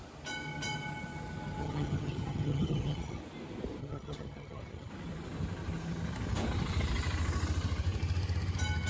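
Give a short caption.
W-class electric tram running along street track.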